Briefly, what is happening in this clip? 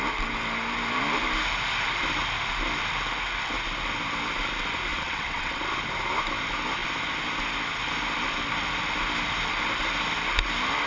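Kawasaki KX500 two-stroke dirt bike engine running along a trail.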